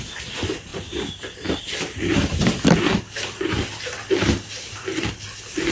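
Miniature donkey chewing hay close up: a steady munching crunch, about two or three chews a second. One sharp thump about halfway through.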